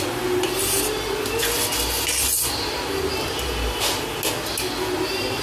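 Steel spoon scraping and clinking against a stainless-steel pot while stirring and scooping thick cooked oats, with a few sharp clinks of metal on metal, the sharpest nearly four and a half seconds in.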